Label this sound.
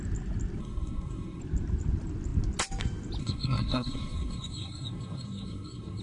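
air rifle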